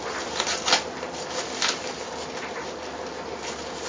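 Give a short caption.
Clear plastic bag of small machined parts being handled: crinkling and rustling, with a few louder crinkles at irregular moments.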